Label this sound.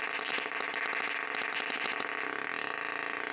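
fart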